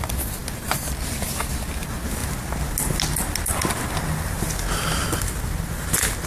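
Scattered sharp clicks and taps over a faint low rumble, with a quick run of several clicks about two and a half seconds in and a single louder one near the end.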